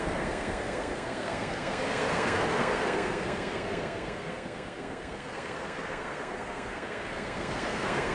Longboat Key Beach, Longboat Key, Florida, USA - Longboat Key Beach